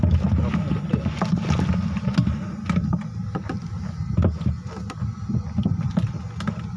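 Freshly caught fish flapping in a plastic cooler, their bodies and tails slapping against the plastic in a series of irregular sharp knocks over a steady low rumble.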